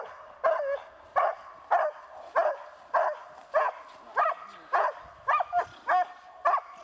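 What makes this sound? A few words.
dog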